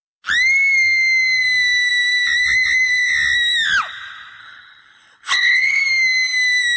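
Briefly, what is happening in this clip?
Shrill, high-pitched screams: a short one cut off abruptly.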